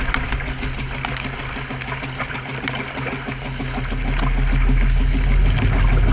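Water rushing and splashing around a sprint kayak as it is paddled, heard from the bow, with a steady low rumble and scattered sharp ticks.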